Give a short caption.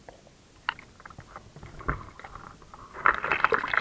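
Handling noise from an underwater camera as it is lifted out of the water and lowered back in: scattered clicks and bumps.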